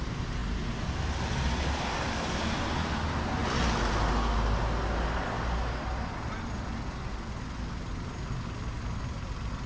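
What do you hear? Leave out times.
Street traffic over a steady low rumble.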